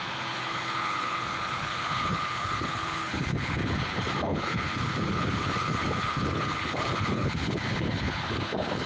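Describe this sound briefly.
Putzmeister truck-mounted concrete boom pump running while pumping concrete through its boom and hose.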